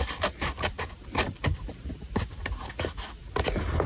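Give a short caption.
Scissors cutting paper, heard faintly as a run of quiet, irregular snips and clicks.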